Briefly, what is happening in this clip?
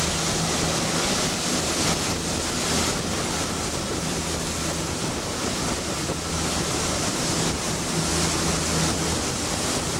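Fishing boat underway: its engine runs at a steady low hum under the rush of water along the hull, with wind buffeting the microphone.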